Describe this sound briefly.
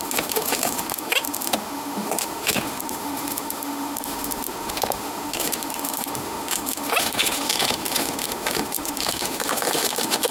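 Plastic center dash bezel and switch panel being handled and pressed into place.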